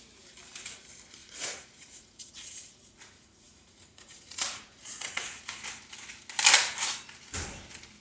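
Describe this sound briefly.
Brown packing paper and plastic wrap rustling and crinkling as it is pulled off and crumpled, with scattered clicks and light knocks.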